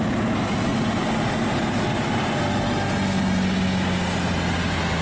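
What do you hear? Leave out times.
Diesel engine of a Bell 4206D wheel tractor running hard while pulling a loading scraper.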